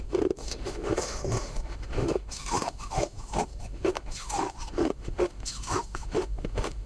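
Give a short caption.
Hard clear ice cubes being bitten and chewed, close-miked: a dense, unbroken run of sharp cracks and crunches.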